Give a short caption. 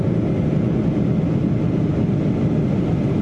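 Steady jet airliner cabin noise, the engines and the rushing air heard from a window seat inside the cabin.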